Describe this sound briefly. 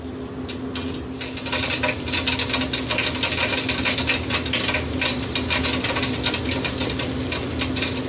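Hot oil sizzling and crackling in an electric deep fryer as breaded corn on the cob fries, with a steady low hum underneath.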